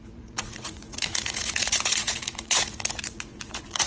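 Foil wrapper of a hockey card pack crinkling as it is handled and torn open by hand, in a rapid run of crackles for a couple of seconds, with a sharp snap near the end.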